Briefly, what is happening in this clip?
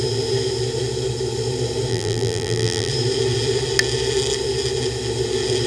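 Eight electric motors and propellers of a DIY octocopter hovering, heard from the camera on its frame: a steady whirring hum with a high whine above it. Late on, a single sharp click.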